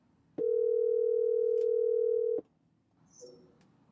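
Ringback tone of an outgoing phone call: one steady ring lasting about two seconds, heard while the call waits to be answered.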